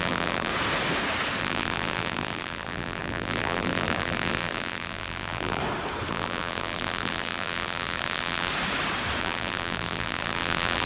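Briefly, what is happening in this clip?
Small sea waves breaking and washing up a pebble beach.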